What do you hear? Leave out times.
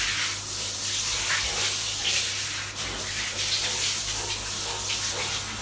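Water from a hand-held shower running and splashing on the floor of a shower cabin, a steady hiss, under a steady low hum, with a few light knocks.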